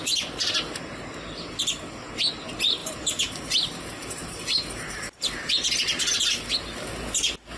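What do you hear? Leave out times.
A group of house sparrows chirping, in quick overlapping runs of short chirps that come in bouts with short pauses between.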